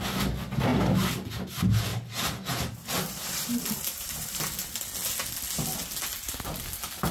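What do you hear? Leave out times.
Hands rubbing and scrubbing against a plastic jerrycan in quick repeated strokes.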